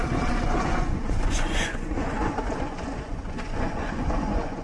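Kawasaki Versys motorcycle riding along, its engine running steadily with wind rushing over the microphone.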